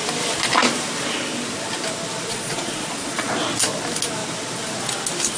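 Mostly near silence, broken by a few short, sharp clicks of a knife blade prying and cutting at a hard clear plastic package: the loudest about a second in, two more near four seconds, and a cluster of small ones near the end.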